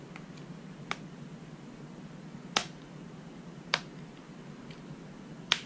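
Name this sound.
tablet cover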